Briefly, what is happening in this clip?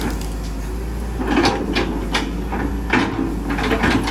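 Hitachi EX120 hydraulic excavator working: its diesel engine runs steadily under repeated knocks and clanks from the bucket and boom as it digs and dumps soil.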